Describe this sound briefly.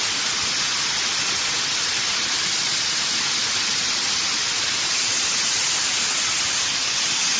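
Steady, loud, even hiss of machinery running on a bottle-cap laser marking line.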